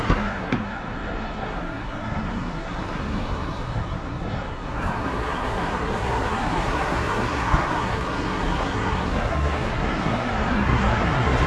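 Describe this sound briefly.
Steady city road traffic.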